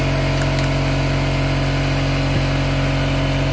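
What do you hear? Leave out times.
Airbrush air compressor motor running with a steady hum.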